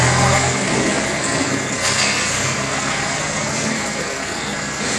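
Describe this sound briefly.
JCB telehandler's diesel engine running under load while its bucket works at the building structure, with scattered clatters and crashes of debris several times.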